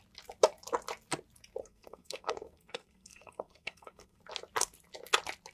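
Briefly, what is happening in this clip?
A wet bar of soap being lathered, with dense crackling, squelching foam sounds that come in long stretches broken by short pauses, and a few soft low thumps.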